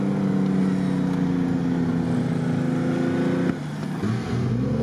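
Toyota Land Cruiser 80-series engine held at high revs under heavy load as the truck ploughs through deep, crusted snow, its pitch sagging slightly. About three and a half seconds in, the revs drop away suddenly, then climb again near the end.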